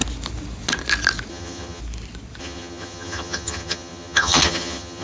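Hard plastic ice-cream-cone-shaped containers being handled and pulled open, giving short clicks and clacks: a few about half a second in and a louder pair of clicks near the end.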